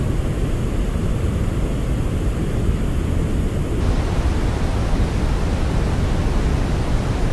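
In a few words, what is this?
pink noise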